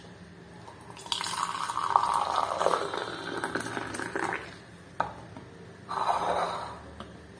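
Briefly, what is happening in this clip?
Tea poured from a steel saucepan through a plastic strainer into steel cups.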